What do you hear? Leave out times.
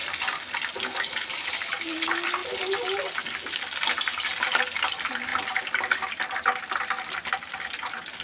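Fish pieces deep-frying in hot mustard oil in a wok, the oil sizzling with a dense crackle of small pops while the pieces are lifted out.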